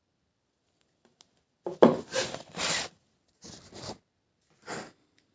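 Handling noise from a plastic-wrapped knife being moved on a wooden table: three short bouts of rustling and scraping, the first the loudest, beginning with a sharp knock.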